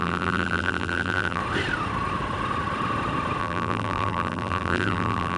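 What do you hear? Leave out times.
Motorcycle engines on a group ride, heard from one of the bikes: revs repeatedly climbing and dropping back as the bikes pull away and change gear.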